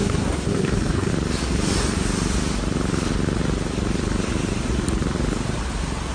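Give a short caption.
Calico cat purring steadily, a sign of contentment, while a hand scratches its cheek.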